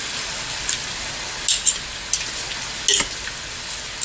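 Metal forks pulling apart tender slow-cooked pork in a slow cooker, with three sharp clinks of the forks against metal or the pot spread through, and soft scraping between.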